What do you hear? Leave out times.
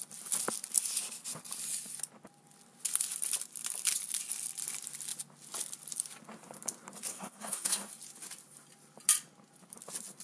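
Paper rustling and crumpling as it is handled, in two long stretches with a short gap between them.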